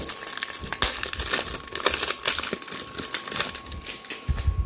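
Thin clear plastic wrapper on a pack of trading cards crinkling and tearing as it is pulled open by hand. The rustling thins out near the end.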